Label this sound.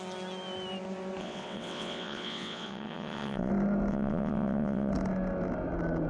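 race car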